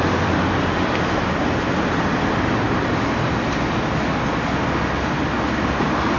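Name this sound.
boat engine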